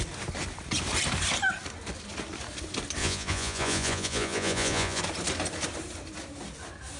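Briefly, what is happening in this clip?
Puppies scrambling through a fabric play tunnel, the nylon rustling and crinkling under their paws.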